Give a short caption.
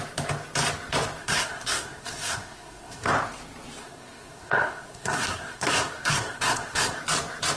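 Chef's knife slicing onion into thin strips on a wooden cutting board.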